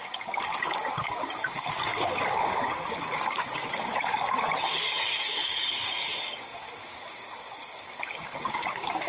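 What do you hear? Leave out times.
Scuba diver breathing through a regulator underwater.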